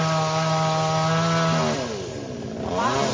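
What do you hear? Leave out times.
Two-stroke chainsaw idling.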